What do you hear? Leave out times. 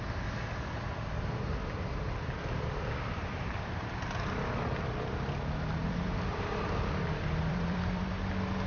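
Steady street traffic noise from passing cars and motorbikes.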